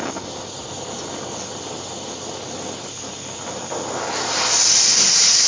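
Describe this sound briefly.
Oxy-fuel cutting torch cutting through a steel bed-frame rail.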